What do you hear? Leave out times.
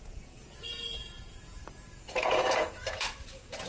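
Clicks and knocks of hand tools at work on an electricity meter board.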